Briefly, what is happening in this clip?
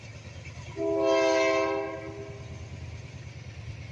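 Diesel freight locomotive's horn sounding for a grade crossing.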